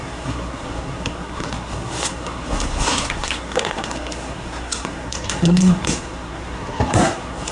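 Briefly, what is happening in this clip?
Plastic LEGO pieces being handled and pressed together: irregular small clicks and clatters.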